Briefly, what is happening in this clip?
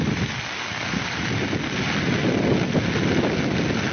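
Floodwater from a swollen river rushing steadily over and around a bridge, with wind buffeting the microphone.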